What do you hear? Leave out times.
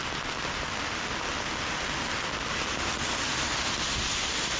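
Steady rain on an umbrella overhead and on the wet pavement.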